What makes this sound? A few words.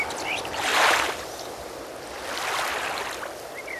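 stream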